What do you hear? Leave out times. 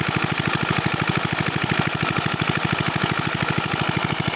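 Old hopper-cooled single-cylinder diesel engine running steadily under load, driving an irrigation water pump, with a fast, even knocking beat. Water gushes and splashes from the pump outlet.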